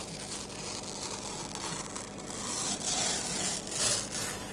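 Cardboard tear strip being ripped along the edge of a shipping box, a dry tearing noise in short pulls that grows loudest about three to four and a half seconds in.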